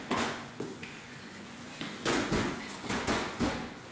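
An irregular series of sharp bangs and knocks, about ten in all, the loudest and closest together from about two seconds in.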